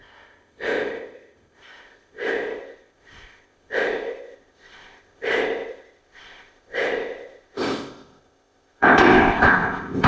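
A strongman's forceful breaths while he holds a 732.5 kg barbell off its rack: short, noisy puffs about every one and a half seconds. Near the end comes a loud clatter, then a metallic clang with ringing, as the loaded bar comes down.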